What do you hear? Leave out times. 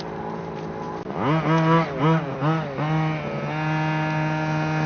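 HPI Baja 5T RC truck's 26cc two-stroke gas engine running and revving.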